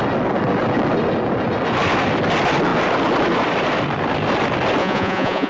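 A loud, steady rushing roar that starts abruptly, with no distinct separate shots or blasts standing out.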